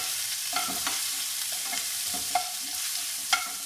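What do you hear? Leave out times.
Sliced hot dog pieces sizzling in a granite-look nonstick frying pan while a spatula stirs them, with a steady hiss of frying and frequent short knocks of the spatula against the pan that ring briefly.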